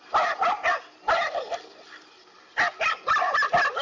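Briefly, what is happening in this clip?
Dogs barking in rapid volleys of sharp barks and yips, with short pauses between, as they attack a king cobra.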